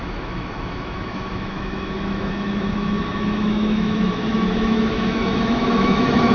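Siemens Desiro HC electric multiple unit (class 462) approaching. Its running noise grows steadily louder throughout, with a steady electric hum.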